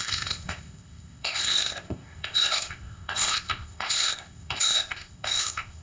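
Socket ratchet wrench with a 3/4-inch socket clicking in short runs, about one stroke every 0.7 seconds, as it backs out a bolt that has just broken loose.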